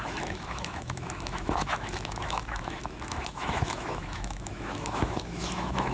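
Wooden stick stirring sticky glue slime in a paper bowl: faint, irregular small clicks as it works through the mixture just after contact solution has been added, while the slime is still sticky.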